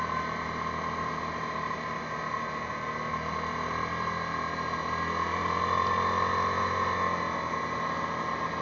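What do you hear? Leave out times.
Yamaha Grizzly 550 ATV's single-cylinder four-stroke engine running steadily at road speed, heard from the handlebars.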